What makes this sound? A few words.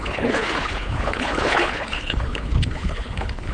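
wading water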